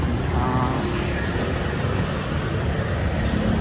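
Steady street traffic noise: a continuous low rumble with a hiss over it.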